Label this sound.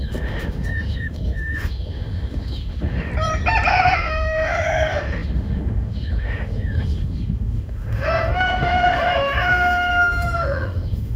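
rooster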